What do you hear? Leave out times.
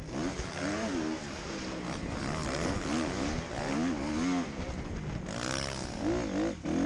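Dirt bike engine revving hard under the rider, its pitch climbing and dropping again and again as the throttle is opened and rolled off, with several short lifts of the throttle.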